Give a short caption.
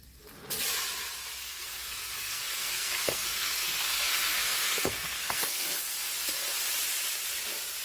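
Boiled taro chunks sizzling in hot mustard oil in a steel kadhai.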